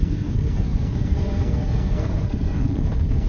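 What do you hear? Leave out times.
Motorcycle engine accelerating.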